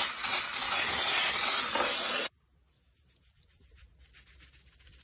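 PAM aerosol cooking spray hissing in a long, steady spray onto a metal baking pan, cutting off sharply about two and a half seconds in. After that comes faint rattling from a seasoning shaker being shaken over fish fillets.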